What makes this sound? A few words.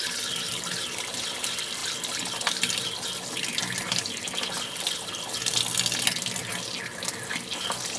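water tap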